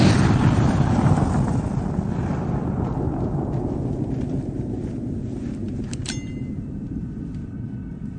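A loud rushing whoosh and rumble, swept in by a rising hiss, that slowly fades away over several seconds. There is a short bright sound about five and a half seconds in, as the glowing crystal sword is held up.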